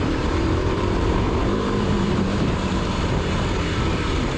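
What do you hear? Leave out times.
A vehicle engine running while driving, loud and continuous, its pitch rising and falling as it speeds up and eases off.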